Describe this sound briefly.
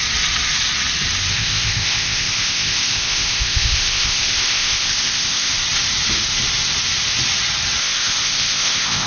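Minced beef sizzling steadily in hot olive oil in a deep frying pan as it browns, broken up and stirred with a spatula.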